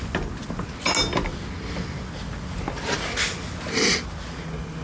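Metal tools and steel suspension parts being handled: a sharp, ringing metallic clink about a second in, then softer handling noises and a short breathy sniff about four seconds in.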